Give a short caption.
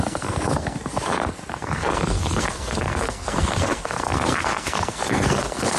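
Footsteps in snow, one after another at a walking pace.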